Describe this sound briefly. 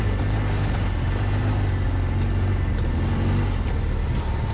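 BMW R1200GS flat-twin motorcycle engine running as the bike rides a dirt trail, its pitch rising and falling with the throttle.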